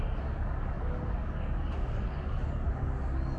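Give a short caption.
Outdoor ambience.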